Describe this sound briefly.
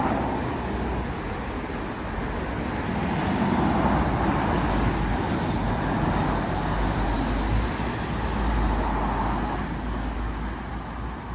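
Road traffic: about three cars pass one after another, each swelling and fading, over a steady low rumble.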